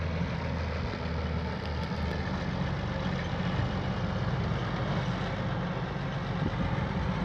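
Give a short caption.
Valtra farm tractor's diesel engine running steadily.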